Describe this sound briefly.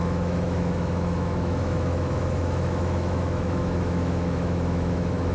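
Cessna 182's piston engine and propeller droning steadily, heard from inside the cockpit.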